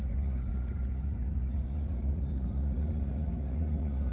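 A nearby engine idling, a steady low rumble.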